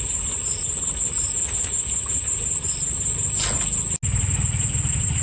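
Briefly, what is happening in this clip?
Riverbank ambience: a steady high-pitched insect drone over a low rumble.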